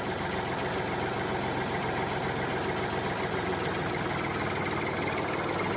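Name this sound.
engine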